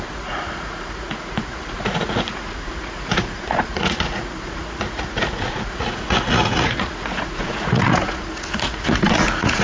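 A large cardboard box being cut open and its flaps handled: scattered scrapes and rustles of cardboard and tape, with a louder knock about seven and a half seconds in and a quick run of clicks and knocks near the end.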